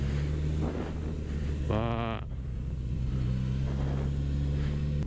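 Suzuki GSX-S1000F's inline-four engine running steadily while riding, heard from the rider's seat. Its pitch drops abruptly near the end. A brief wavering tone is heard about two seconds in.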